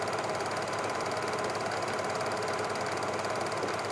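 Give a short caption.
Cine film projector running: a steady, even mechanical clatter that does not change.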